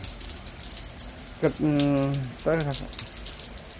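Steady rain falling on a paved driveway and concrete steps: an even hiss sprinkled with many small drop ticks.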